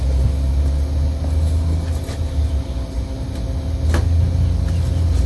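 Steady low rumble with a constant hum, and two sharp clicks, about three and almost four and a half seconds in.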